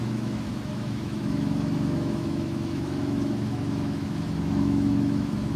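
A motor running with a steady low hum, swelling a little about one and a half seconds in and again about four and a half seconds in.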